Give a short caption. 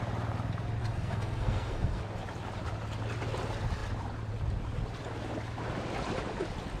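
A steady low hum, like a motor running, over wind and water noise.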